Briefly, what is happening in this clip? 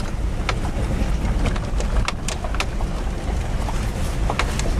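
Inside a 4x4 driving over a rough, rocky mountain dirt road: a steady low rumble of engine and tyres, with frequent sharp clicks and knocks from the rough surface and rattling in the cab.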